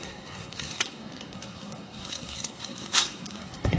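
Clear plastic wrapping crinkling and rustling as a small package is handled and opened, with a sharp crackle about three seconds in. A dull thump near the end.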